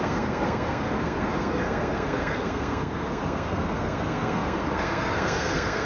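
Jet airliner's engines at takeoff thrust: loud, steady jet noise, heaviest in the low end, with a little more hiss coming in about five seconds in.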